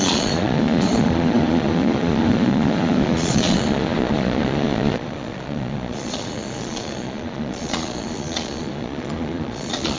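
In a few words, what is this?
factory machinery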